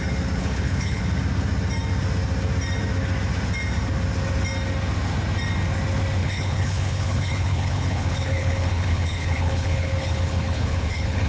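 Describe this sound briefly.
Amtrak passenger train led by two GE P42DC Genesis diesel locomotives.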